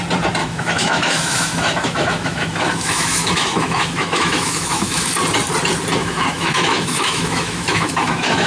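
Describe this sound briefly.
SANY SY215C hydraulic excavator running under load, its engine a steady hum, while the bucket crunches and splits felled oil palm trunks and fronds with many sharp cracks and knocks.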